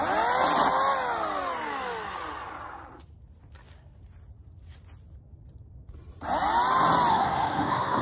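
Homelite 14-inch 9-amp electric chainsaw motor: it whirs up sharply when the trigger is pulled, then winds down over about three seconds once it is let go. About six seconds in it starts again and keeps running as it cuts into a fallen locust log, its pitch dropping and then holding steady.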